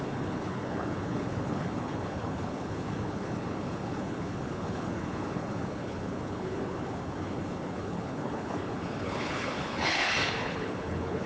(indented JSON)
{
  "title": "Gare de Toulouse Matabiau, Boulevard Pierre Semard, Toulouse, France - Loud Buzz railway station",
  "date": "2021-04-17 10:00:00",
  "description": "Loud Buzz railway station",
  "latitude": "43.61",
  "longitude": "1.45",
  "altitude": "147",
  "timezone": "Europe/Paris"
}